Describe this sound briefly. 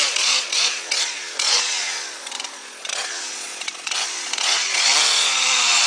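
Gas chainsaw cutting into a standing tree trunk at full throttle, the engine pitch sagging and rising as the chain works through the wood.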